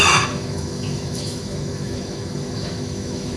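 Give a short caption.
Kitchen utensils clinking and knocking against a pan a few times.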